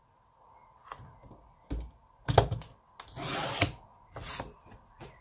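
Fiskars sliding paper trimmer cutting a strip of black cardstock: clicks and knocks as the card and the cutting arm are set, then two rasping slides of the blade carriage along the rail, about two and a half and four seconds in.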